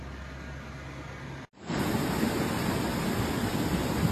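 A low steady hum, cut off abruptly about one and a half seconds in. It is followed by a loud, steady rushing of fast muddy floodwater pouring through a street.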